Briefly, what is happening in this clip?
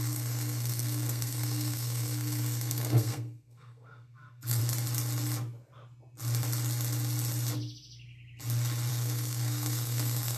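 Electric arc welder laying short beads: five bursts of sizzling crackle over a steady electrical hum, each starting and stopping abruptly.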